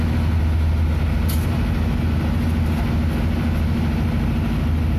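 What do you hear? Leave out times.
City bus engine running, heard from inside the bus as a loud, steady low drone with road noise.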